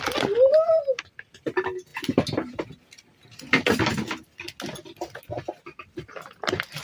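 Malabar spinach stems being cut against a boti, a curved floor-mounted blade: a run of crisp clicks and snaps, with rustling of leaves and a plastic sack in short bursts. A brief rising-then-falling call sounds about half a second in.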